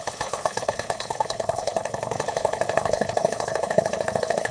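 Scratch-built double-acting uniflow-type model steam engine running on live steam, its exhaust chuffing in a rapid even beat that quickens over the first couple of seconds and then holds steady.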